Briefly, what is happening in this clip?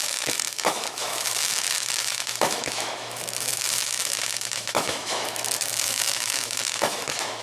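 Consumer aerial fireworks going off one after another: many sharp bangs of bursting shells spread through the whole stretch, with a hissing, crackling rush between them as the rising trails and sparks burn.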